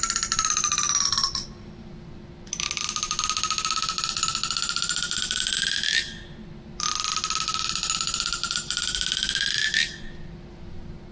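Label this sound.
comb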